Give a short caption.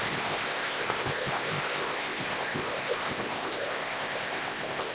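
Shallow creek water running over flat sandstone slabs and small rocky drops: a steady, even rush of flowing water.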